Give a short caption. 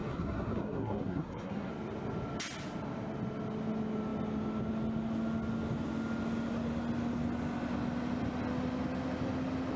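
Fire engine's engine and pump drafting water from a portable dump tank through a hard suction hose and feeding a hose line.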